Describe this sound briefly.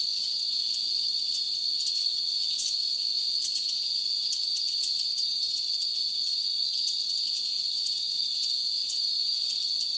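Many Japanese wind bells (fūrin) tinkling continuously in the breeze, a dense scatter of small bright rings, over a steady high insect drone.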